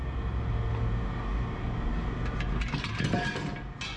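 Scraping and rattling of hard objects being handled about two and a half seconds in, then a sharp knock near the end, over a steady low rumble.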